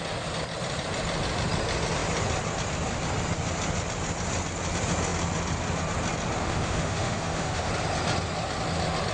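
Rice combine harvester's engine running steadily as the machine harvests.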